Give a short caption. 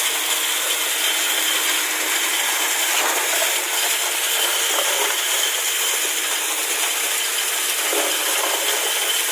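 Concrete pump running while wet concrete is discharged through its delivery hose.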